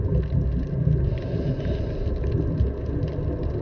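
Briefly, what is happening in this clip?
Boat engine running over water noise.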